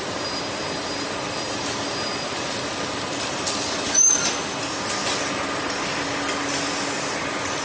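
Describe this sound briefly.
Automatic kitchen towel roll packing line running: steady machine and conveyor noise with a low hum, broken by a few short sharp bursts.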